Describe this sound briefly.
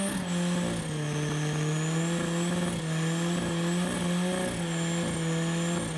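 The turbo Mazda engine of a Datsun GX coupe doing a burnout.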